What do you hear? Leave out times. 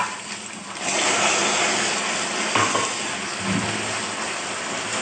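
Hot caramelized sugar sizzling and bubbling in a pan as water is mixed in and stirred with a spoon.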